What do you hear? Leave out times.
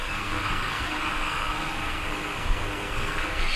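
Soft, scratchy rustling of a paintbrush dabbing acrylic paint onto paper, over a steady hiss.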